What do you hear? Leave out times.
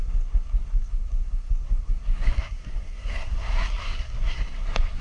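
Wind buffeting the microphone of a GoPro strapped to a dog's back, giving a gusting low rumble.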